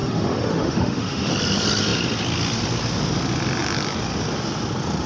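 Motorcycle engine running while riding, under steady wind and road noise on the rider's microphone, with a hiss that swells for a couple of seconds in the middle.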